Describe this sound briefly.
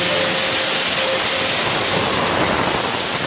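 Handheld electric disinfection fogger running steadily: a constant hiss of spray over a steady motor whine.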